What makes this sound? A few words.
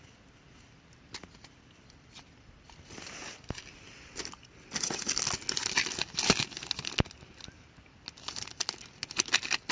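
plastic packaging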